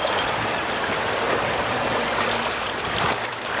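Steady rush of wind and sea water around a boat on open, choppy water, with a faint low hum through the middle.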